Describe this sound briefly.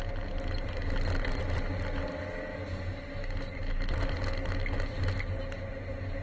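Ford Sierra Cosworth 4x4's turbocharged two-litre four-cylinder engine heard from inside the cabin, running hard at speed on a gravel stage. Scattered clicks of gravel hit the car's body and underside.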